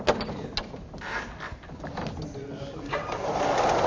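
Sliding classroom blackboard panels being handled: a few sharp knocks and clicks in the first second, then a swelling rumbling rush near the end as the panel is pushed along its frame.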